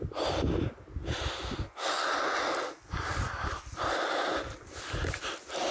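A hiker breathing hard while climbing a steep mountain path, a breath about every second. Low rumbles and thumps on the phone microphone.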